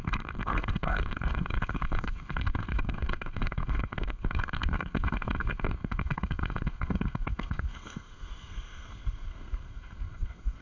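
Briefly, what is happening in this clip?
A camera strapped to a running dog's back, jostled with every stride: rapid, irregular knocking and rustling with wind buffeting the microphone.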